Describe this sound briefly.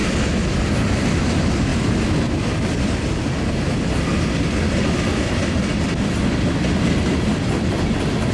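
Freight train's cars rolling past close by: a loud, steady rumble of steel wheels on the rails as boxcars, covered hoppers and tank cars go by.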